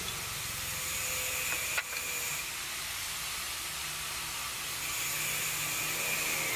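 A steady low motor-like drone with a hiss above it, and one sharp click about one and a half seconds in.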